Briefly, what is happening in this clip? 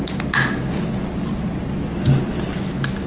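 Plastic Lego bricks being handled and pressed together: scattered sharp clicks.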